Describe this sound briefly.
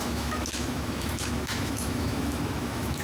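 Hand torque wrench tightening intake manifold bolts: scattered light ratchet clicks, some in quick runs of several.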